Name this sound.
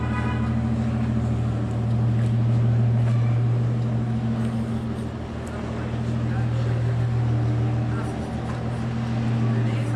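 car engine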